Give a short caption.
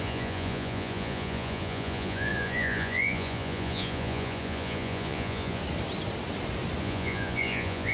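Steady rush of a waterfall.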